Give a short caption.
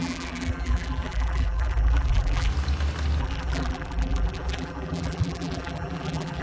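Heavy diesel earthmoving machine's engine running, a steady low rumble that swells and eases.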